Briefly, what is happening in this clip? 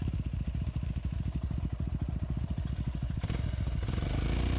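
Royal Enfield Himalayan's single-cylinder engine: a few clicks.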